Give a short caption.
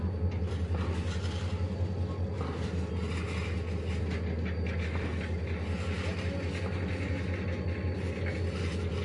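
Diesel locomotive 4712 running with a steady low engine hum as it moves slowly along the track hauling empty ballast hopper wagons, with irregular clanks and rattles from the wagons and rails.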